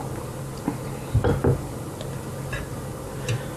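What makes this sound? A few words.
dishes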